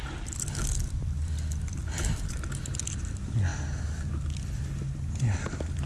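A steady low engine-like rumble, over which a snakehead splashes as it takes the lure about at the start and is then fought and hauled onto the bank, with rod, reel and handling noises.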